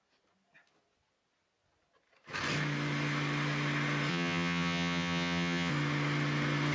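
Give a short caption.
A few faint clicks.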